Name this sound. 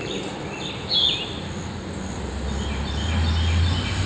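birds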